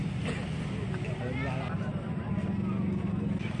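Street traffic: a motor vehicle engine running close by, growing steadily louder, with faint crowd voices over it.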